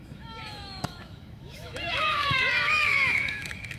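A single sharp thud about a second in as a boot kicks a rugby ball off the tee, followed by several high voices shouting and cheering for about a second and a half.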